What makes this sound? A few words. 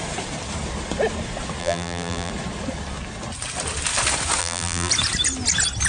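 splashing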